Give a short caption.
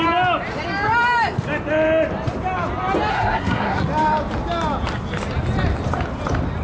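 People shouting during a soccer game.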